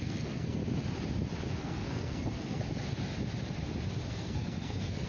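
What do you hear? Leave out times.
Wind buffeting the microphone over the steady wash of rough surf breaking on the shore.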